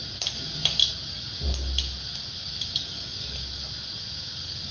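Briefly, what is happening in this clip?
Mustard seeds popping in hot mustard oil in a wok.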